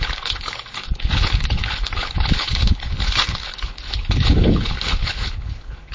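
Clear plastic bag crinkling and rustling in irregular crackles as it is handled and pulled open to unwrap a new part.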